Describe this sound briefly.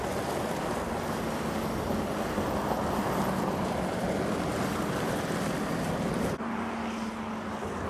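Audi SQ7's V8 diesel engine running at a steady pitch as the SUV drives on a dirt track, mixed with tyre and wind noise.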